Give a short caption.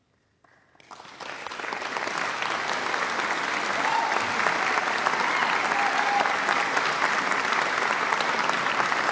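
Audience applauding.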